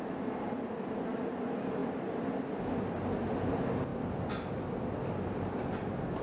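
Steady mechanical hum inside a stationary Penang Hill Railway funicular car with its doors open. A deeper rumble joins about two and a half seconds in, and two sharp clicks come about four and a half and five and a half seconds in.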